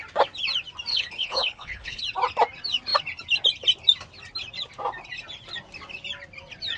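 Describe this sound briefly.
A flock of Aseel chicks peeping without pause in short, high, falling notes while they feed, with sharp pecking taps on a metal feed pan.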